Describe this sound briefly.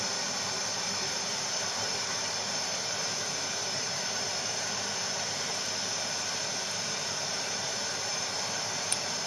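Gas-cartridge blowtorch flame hissing steadily as it heats the aluminium transfer-box casing at the rear bearing housing, ready for the new taper-bearing outer race to be fitted.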